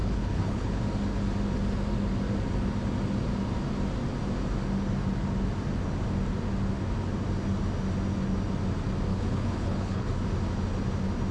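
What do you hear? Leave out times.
Single-engine light aircraft's piston engine and propeller droning steadily at constant power, heard from inside the cabin.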